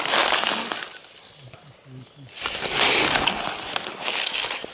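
Footsteps crunching and rustling through dry fallen leaves and twigs, in about three bursts of crackling.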